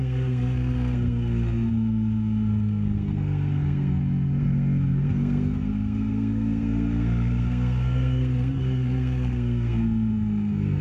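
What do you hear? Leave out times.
Kawasaki Ninja 650 parallel-twin engine heard from on board the motorcycle, its note rising and falling again and again as the rider accelerates out of bends and rolls off into the next, with wind rumbling underneath.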